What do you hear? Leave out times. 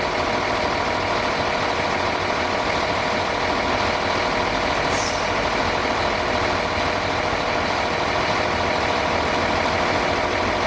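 CFR LDE2100 (060-DA) diesel-electric locomotive's Sulzer diesel engine running steadily as the locomotive moves slowly while shunting.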